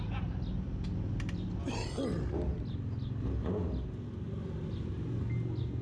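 Sport motorcycle engines idling with a steady low rumble, with a few brief sounds bending in pitch about one and a half seconds in and again around three and a half seconds in.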